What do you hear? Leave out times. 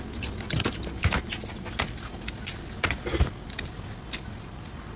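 Cooked crustacean shells being cracked and peeled apart by hand.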